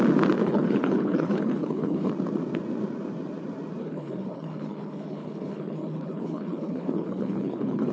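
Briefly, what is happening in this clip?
A car's road and engine noise heard from inside the moving car.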